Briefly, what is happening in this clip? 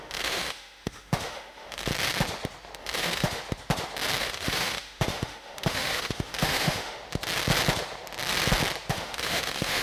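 Lesli Dezemberfest 512-shot compound firework cake firing.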